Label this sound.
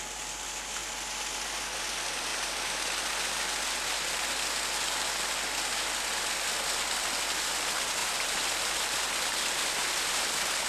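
waterfall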